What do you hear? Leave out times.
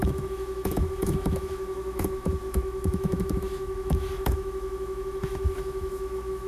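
Computer keyboard typing: irregular key clicks.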